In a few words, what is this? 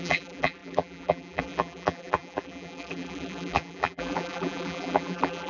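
mortar and pestle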